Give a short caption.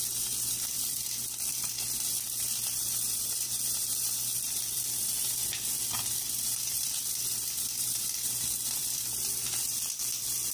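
Steady sizzle of food frying in oil in a hot pan, with a few soft taps as bread slices are set down in a pan.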